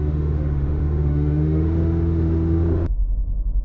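Suzuki Hayabusa's inline-four engine running at low, fairly steady revs while riding, its pitch creeping up slightly. About three seconds in, the sound cuts abruptly to a dull, muffled low rumble.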